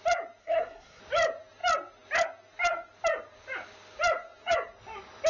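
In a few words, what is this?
dog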